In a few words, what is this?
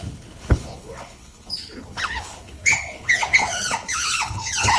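otter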